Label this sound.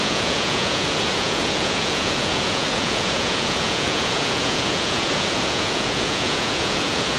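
waterfall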